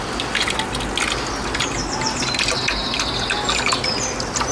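Water pouring from the outlet pipe of a pond's raised bog filter into the pond below, a steady trickling splash with small drips.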